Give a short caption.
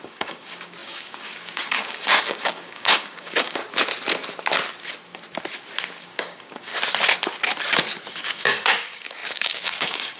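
A Priority Mail envelope being torn open and crinkled by hand: irregular crackling rips and rustles of the envelope material.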